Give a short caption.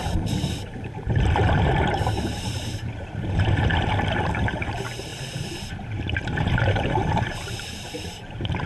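Scuba breathing heard underwater.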